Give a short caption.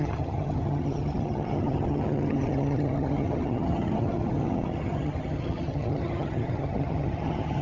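Steady road traffic from a multi-lane road.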